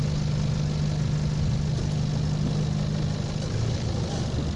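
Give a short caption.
4WD vehicle engine running steadily at low revs.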